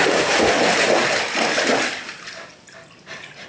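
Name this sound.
water splashing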